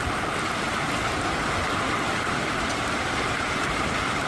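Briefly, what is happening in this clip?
Small fire burning on the front of a plastic model car: a steady hiss with a few faint crackles.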